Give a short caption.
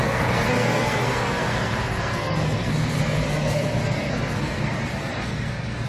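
Road traffic.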